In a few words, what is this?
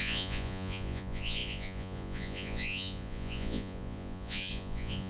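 canary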